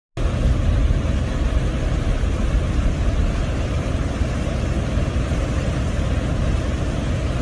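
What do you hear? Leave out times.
Floodwater rushing over a road: a steady, loud, noisy rush with a heavy low rumble.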